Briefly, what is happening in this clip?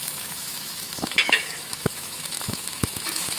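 Dates, sliced onions and green chillies sizzling as they fry in oil in a stainless steel pot, a steady hiss.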